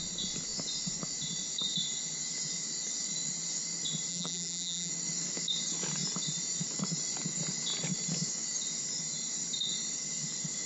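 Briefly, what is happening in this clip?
Insect chorus.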